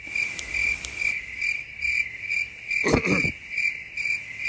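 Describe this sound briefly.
Cricket chirping.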